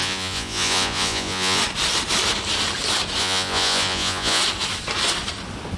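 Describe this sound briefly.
Rustling, crinkling and scraping handling noises with scattered clicks, as someone moves about and handles gear.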